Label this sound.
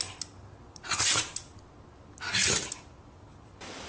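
dog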